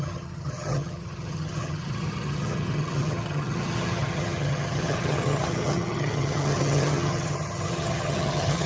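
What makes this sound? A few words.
truck engine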